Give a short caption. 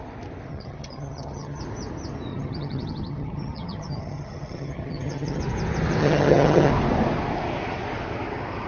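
Road traffic going by.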